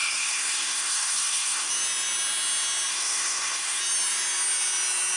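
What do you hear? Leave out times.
High-speed rotary tool running with a high whine. The pitch dips each time the tool is pressed into the work and rises again as it is eased off.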